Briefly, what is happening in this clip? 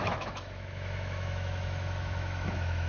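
Takeuchi TB175W wheeled excavator's diesel engine running steadily while the machine is held up on its boom and blade.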